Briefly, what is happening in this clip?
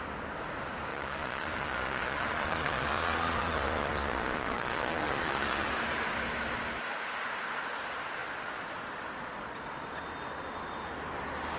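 City street traffic: a steady wash of passing vehicles, the engine and tyre rumble swelling and easing as they go by.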